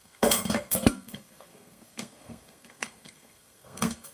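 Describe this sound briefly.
Metal tubes of a light-stand frame clattering and knocking on a wooden tabletop as the frame is turned over and handled, in a few separate bursts.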